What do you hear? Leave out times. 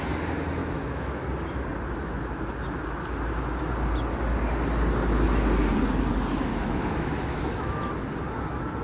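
Street traffic: motor vehicles passing with a low engine hum, louder at a few moments as cars go by, over a steady background of road noise.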